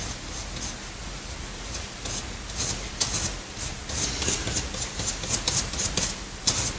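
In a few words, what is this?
paintbrush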